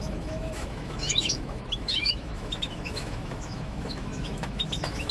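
European goldfinches chirping: a quick cluster of short, high calls about one and a half seconds in, then scattered single notes.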